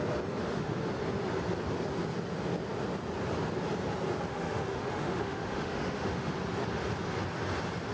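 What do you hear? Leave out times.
Long intermodal freight train passing at speed, led by a BLS Cargo class 486 electric locomotive: steady rolling noise of steel wheels on the rails as the container and tank wagons go by one after another.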